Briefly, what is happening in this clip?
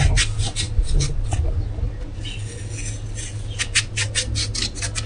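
A knife cutting raw winter squash on a cutting board.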